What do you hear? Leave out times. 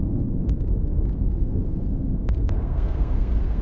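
Steady low rumble of a car's engine and tyres as heard inside the cabin while driving.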